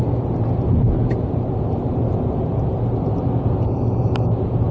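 Car cabin noise while driving at motorway speed: a steady low rumble of engine and tyres, with a brief thump about half a second in.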